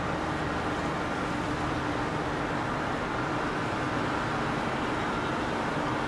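Steady drone of a small cargo ship's engines as it moves slowly under way, with water churning at its bow.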